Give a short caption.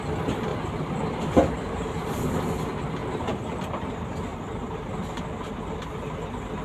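Steady low rumble of a car's engine and tyres heard from inside the cabin while it drives slowly.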